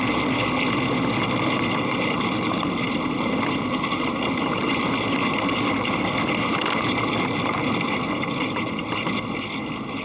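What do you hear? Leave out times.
Dune buggy engine running steadily while driving on a dirt track.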